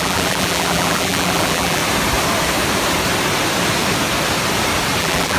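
Waterfall pouring over rocks into a pool: a steady, even rush of falling water.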